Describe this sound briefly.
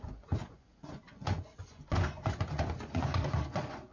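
Irregular clicks, knocks and rattles of plastic cable connectors and the sheet-metal PC case as a Pentium 4-era ATX power supply is worked loose and pulled out of the tower.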